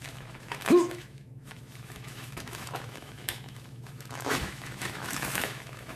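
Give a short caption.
Plastic padded bubble mailer crinkling and rustling as it is handled and torn open.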